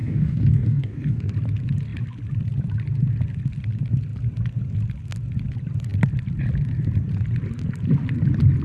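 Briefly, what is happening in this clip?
Underwater ambience heard from below the sea surface: a steady, muffled low rumble of moving water, with scattered sharp clicks throughout.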